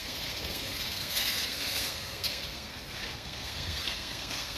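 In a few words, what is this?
car traffic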